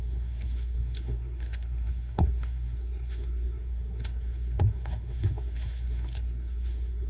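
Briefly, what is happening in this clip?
Plastic Lego bricks being handled and snapped together: scattered light clicks and rustling, with a few sharper clicks.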